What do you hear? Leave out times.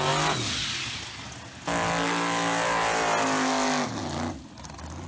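Drag-racing car engine revving hard.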